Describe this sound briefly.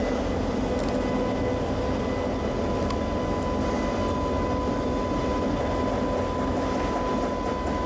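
EMD GP38-2 diesel locomotive's 16-cylinder 645 engine running during a switching move.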